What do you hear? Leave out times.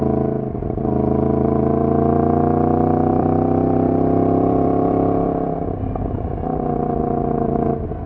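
Yamaha MT-10's crossplane inline-four running through a decat full exhaust system, accelerating with the pitch climbing and dipping at each upshift.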